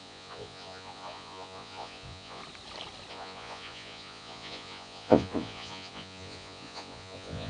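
Canoe paddling: paddle strokes in the water with many small scattered clicks and drips, and one sharp knock about five seconds in.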